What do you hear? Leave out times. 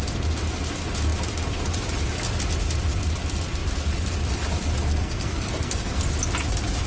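Steady road and tyre noise heard inside the cabin of a Jaguar I-Pace electric car driving on a wet road, dominated by a low rumble.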